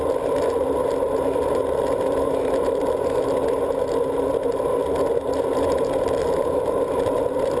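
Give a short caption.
Steady rush of wind and road buzz from a road bike rolling at speed along a paved bridge path, heard through a handlebar-mounted GoPro camera.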